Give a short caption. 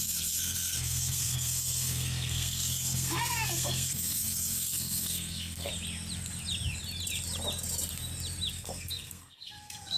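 Rural yard ambience: small birds chirping over and over and chickens clucking, over a steady low hum.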